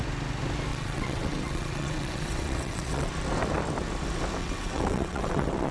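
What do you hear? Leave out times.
Motorcycle engine running steadily under way, with a constant rush of road and wind noise.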